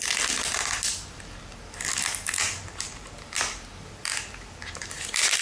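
Wrapper of a solid shampoo bar crinkling and clicking as it is handled and turned over in the hands, in scattered short crackles.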